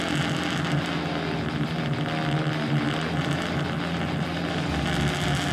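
A race car's engine running at idle, a steady hum, with a deeper low throb coming in about five seconds in.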